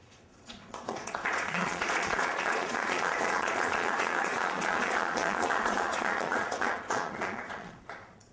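Audience applauding at the end of a poem reading: the clapping starts about half a second in, holds steady and stops near the end.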